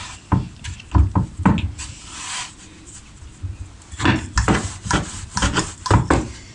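Hands pressing a floured ball of wheat dough flat on a wooden board, then a wooden rolling pin rolling it out from about three and a half seconds in. There is a quick string of knocks and rubbing of wood on wood.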